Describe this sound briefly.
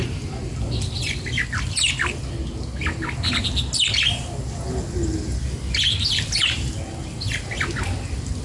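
Garden birds chirping: short, sharp calls scattered throughout.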